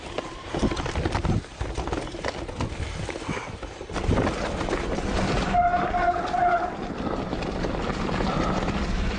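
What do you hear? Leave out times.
Mountain bike descending a rough forest trail: steady rolling noise and rattle from tyres and bike.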